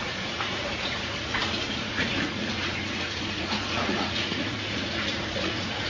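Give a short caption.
Hands scrubbing soap lather into a wet dog's coat: a steady soft wet rubbing with small scattered ticks, over a steady low hum.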